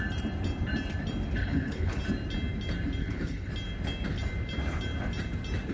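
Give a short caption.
A locomotive horn sounds the grade-crossing signal: two long blasts, a short one and a long one, over the steady ringing of the crossing bell.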